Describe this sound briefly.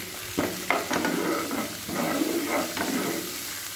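Spatula stirring and scraping roasted gram and whole spices around a non-stick pan in sizzling coconut oil, in irregular strokes.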